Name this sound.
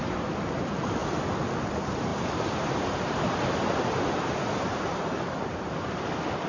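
wind noise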